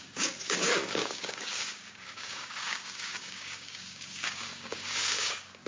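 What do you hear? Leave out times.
Zipper being pulled open on a DJI fabric drone shoulder bag, with rustling of the bag's fabric as it is opened and handled, in irregular bursts.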